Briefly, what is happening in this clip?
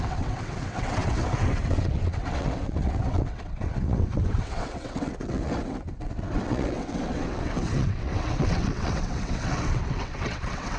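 Snowboard sliding and scraping steadily over the snow on a downhill run, with wind buffeting the camera's microphone.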